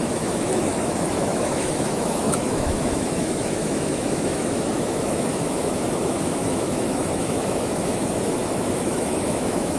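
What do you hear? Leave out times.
Rocky mountain stream rushing over small rapids.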